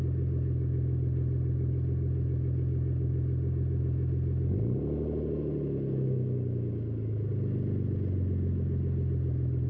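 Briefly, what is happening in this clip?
2010 Ford Taurus SHO's 3.5-litre EcoBoost V6 running through a cat- and resonator-delete exhaust with FloPro 4512RS mufflers and no X-pipe.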